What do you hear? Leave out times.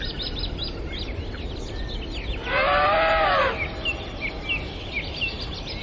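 Natural ambience of many birds chirping and calling over a steady background hiss.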